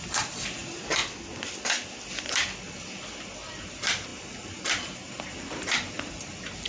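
A safety match struck again and again against the striking strip of a matchbox: about seven short, sharp scratches, with a pause in the middle, as the match fails to light.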